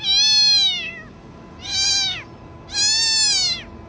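A cat meowing loudly: three long meows about a second apart, each rising and then falling in pitch.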